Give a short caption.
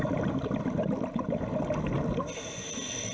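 A scuba diver breathing through a regulator underwater.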